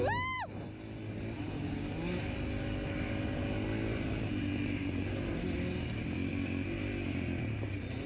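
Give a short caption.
Dirt bike engine running under constantly changing throttle while riding a rough trail.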